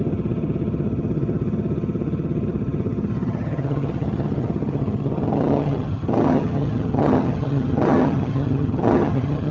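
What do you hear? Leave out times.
Honda CRF250L's 250 cc single-cylinder engine running at idle, just refilled with oil after an oil and filter change and run to fill the new filter and check for leaks.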